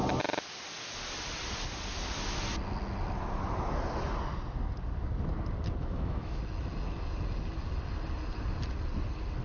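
The tail of a glitch-style transition effect, with harsh static that stops just under half a second in and a hiss that cuts off about two and a half seconds in. After that, steady wind rush on the camera and road noise as a bicycle rolls along a paved street.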